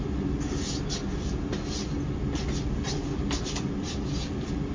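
A string of faint, brief rustles and scuffs from a person shifting and turning while posing, over a low steady room hum.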